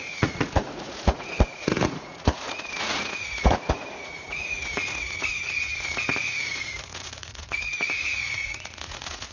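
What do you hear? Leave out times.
Fireworks finale: a rapid, irregular series of sharp bangs from aerial shells bursting, mixed with repeated short, high, wavering whistle-like tones.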